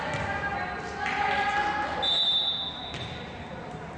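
Voices calling out in a reverberant gym, then about two seconds in a referee's whistle blows one steady high note for under a second, the signal for the next serve. After it, a volleyball bounces on the hardwood floor.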